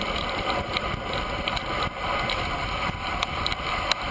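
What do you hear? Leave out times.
Steady wind rush buffeting the microphone of a camera mounted on a road bike's handlebars while riding at speed, mixed with the road bike's tyre hum on asphalt.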